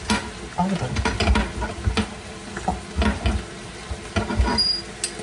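Kitchen prep sounds: irregular sharp knocks and clicks of utensils, a few a second, over a steady sizzling hiss.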